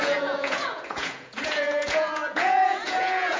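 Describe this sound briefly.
A group of teenagers singing and chanting together loudly while clapping along to a steady beat.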